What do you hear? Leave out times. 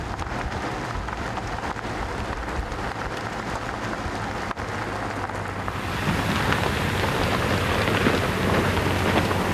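Steady road and tyre noise heard inside a moving vehicle.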